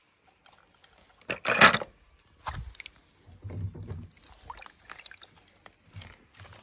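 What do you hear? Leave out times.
Water splashing and dripping as small toy cars are moved about in water, with scattered knocks.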